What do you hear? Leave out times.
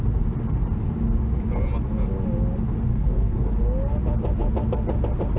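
A car being driven at speed, heard from inside a car's cabin: a steady, heavy engine and road rumble.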